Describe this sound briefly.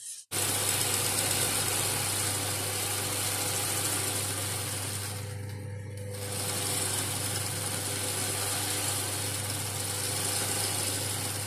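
Sewing machine running steadily under its motor as it stitches free-motion machine embroidery, with a strong low hum.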